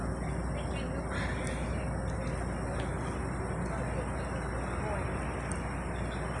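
Steady low rumble of a vehicle engine running, with no distinct events.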